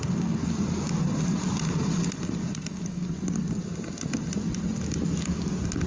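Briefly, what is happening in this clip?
Wood fire burning in a makeshift metal stove under a pan.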